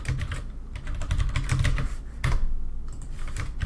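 Typing on a computer keyboard: a run of quick, uneven key clicks, with one louder keystroke about two and a half seconds in.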